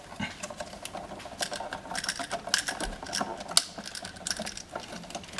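Flat screwdriver poking into the release slot of a light switch's push-in terminal to free a wire: irregular small metallic clicks and scrapes against the plastic switch body as the wire is worked loose.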